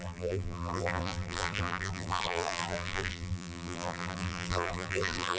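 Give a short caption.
Irregular knocks and splashes of water around a kayak, with small water trickles between them.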